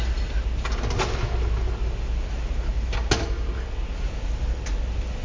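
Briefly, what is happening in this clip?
Metal knocks and clanks from the manhole covers on top of a stainless tank trailer being opened one after another.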